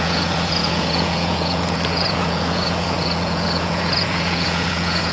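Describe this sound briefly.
Crickets or other insects chirping in a steady high pulsing train, over the low steady hum of a distant gyroplane's engine running at taxi power.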